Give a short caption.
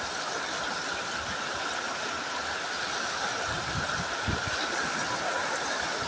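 Fast-flowing river rapids rushing steadily.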